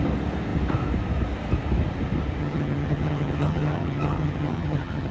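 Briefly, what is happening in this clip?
Passenger train carriage running along the track, heard from on board.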